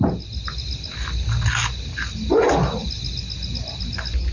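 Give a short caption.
A cat chewing capelin fish, with irregular short crunching clicks, over steady pulsing chirps of crickets.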